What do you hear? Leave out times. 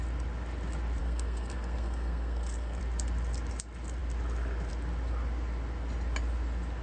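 A steady low hum throughout, with scattered small clicks and crackles as freshwater crab shells are cracked and pulled apart by hand.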